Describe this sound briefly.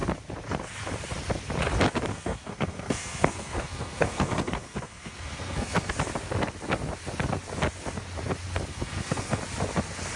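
Heavy wind buffeting the microphone on a speeding motorboat, in uneven gusts, over rushing water and the low drone of the tenders' engines.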